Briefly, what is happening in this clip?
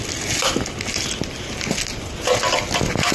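Small stones clicking and loose gravel scraping as a child's hands scrabble in a rocky slope, with a few sharper clacks of stone on stone.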